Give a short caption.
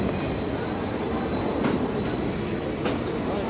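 A passenger train hauled by a WDP4D diesel locomotive arrives.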